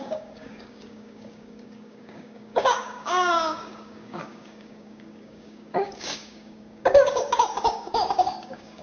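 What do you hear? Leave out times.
A baby laughing hard.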